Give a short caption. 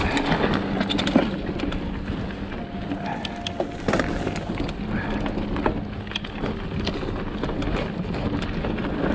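Mountain bike rattling down a rough, rocky dirt trail: tyres rolling and crunching over rocks, with many sharp knocks from the bike and a steady mechanical buzz.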